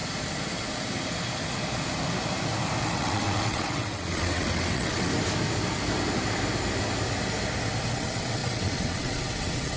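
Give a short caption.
Steady machine noise: a hiss over a low hum.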